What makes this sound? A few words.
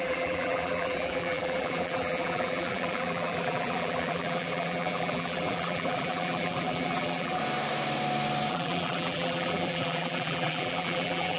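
tractor engine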